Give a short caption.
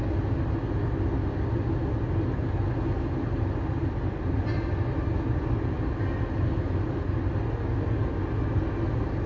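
Steady road and engine noise inside a moving car's cabin, a continuous low rumble with hiss.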